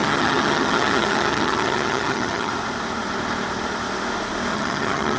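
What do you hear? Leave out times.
CCM 644 R30 supermoto's single-cylinder Suzuki-based engine running at road speed under steady throttle, mixed with the rush of wind over a helmet-mounted microphone.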